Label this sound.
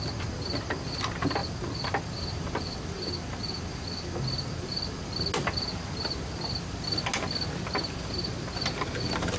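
cricket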